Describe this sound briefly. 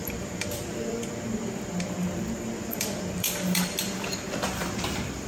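Scattered light clicks and taps of a small pet monkey handling a fork at the table and clambering from a chair onto a kitchen counter.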